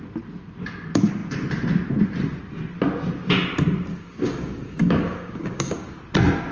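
Rear receiver pins of a Heckler & Koch G41 rifle being pushed out by hand: about five sharp clicks and taps of metal and plastic parts, spread over several seconds, with faint handling noise between them.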